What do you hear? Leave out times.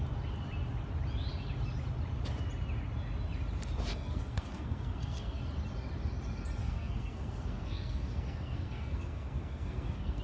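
Swamp ambience: a steady low rumble with many short bird chirps and calls scattered throughout, and a few faint clicks.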